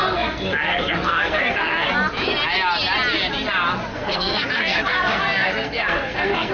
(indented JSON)
{
  "title": "Qingshui St., Tamsui Dist. - Traditional Market",
  "date": "2013-11-17 11:24:00",
  "description": "Walking through the traditional market, Market within a very narrow alley, Binaural recordings, Zoom H6+ Soundman OKM II",
  "latitude": "25.17",
  "longitude": "121.44",
  "altitude": "14",
  "timezone": "Asia/Taipei"
}